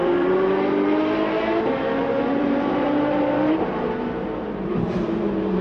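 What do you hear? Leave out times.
Ferrari F12 Berlinetta's 6.3-litre V12 running along the track.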